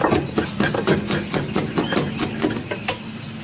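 Quick run of small metallic clicks, about four or five a second, stopping about two and a half seconds in, from a wrench turning the bleeder screw on a front brake caliper: the bleeder being tightened closed at the end of bleeding the brakes.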